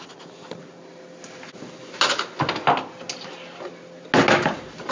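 Crock pot being handled on a kitchen counter: a few light knocks about two to three seconds in, then a loud knock and short clatter about four and a half seconds in as it is set down.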